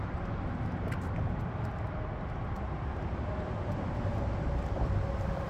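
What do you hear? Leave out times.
Steady freeway traffic noise from the interstate alongside: many cars and trucks passing at speed, their tyres and engines blending into one continuous low rumble with faint passing whines.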